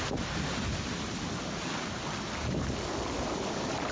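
Ocean surf washing in on a beach, a steady rush of waves and foam, with wind buffeting the microphone and two brief gusts, one just after the start and one late.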